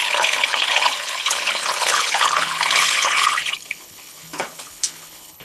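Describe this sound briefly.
Clinks and knocks of kitchenware being handled, some ringing briefly.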